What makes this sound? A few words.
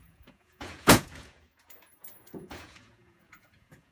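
rifle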